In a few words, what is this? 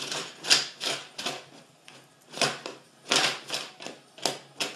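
printer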